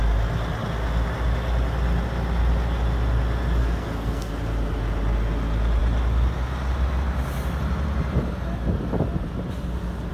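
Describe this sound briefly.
Large radio-controlled hydraulic excavator at work.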